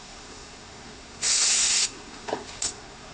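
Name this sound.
spray gun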